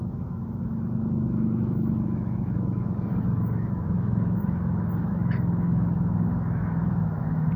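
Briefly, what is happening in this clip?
Approaching loaded coal train led by a BNSF EMD SD70ACe diesel locomotive.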